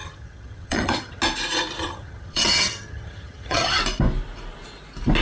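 Metal kitchen utensils and a stainless steel mixing bowl knocking and clinking on a wooden cutting board: several separate short clatters a second or so apart.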